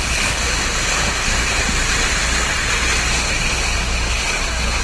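A boat's bow cutting through the sea: water rushing and splashing at the bow wave, over a steady low rumble.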